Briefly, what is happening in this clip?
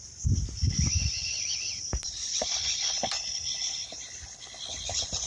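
Insects chirring steadily in a high, continuous band.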